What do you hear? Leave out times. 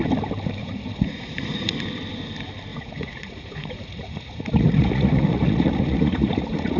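Scuba diver breathing through a regulator, heard through a GoPro's underwater housing.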